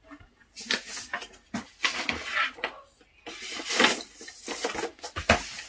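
A vinyl LP being slid back into its sleeve and the sleeve and album cover handled: soft, uneven rustling and scraping in short bursts, loudest about four seconds in.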